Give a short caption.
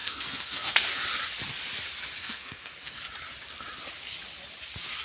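Rustling of a large cloth sheet and dry sugarcane leaves as the sheet is handled and stretched, with a few sharp snaps.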